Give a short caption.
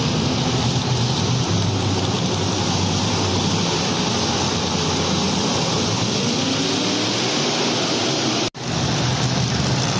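Monster truck engine running hard and revving.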